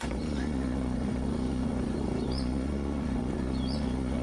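Small petrol generator running steadily with a low hum. A single sharp click of a hand tool on the carburetor's bolt comes about a quarter second in.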